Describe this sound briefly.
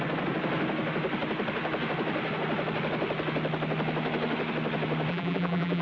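Bell 47 helicopter coming in to land: a fast, steady chop of the rotor blades over the steady hum of the engine.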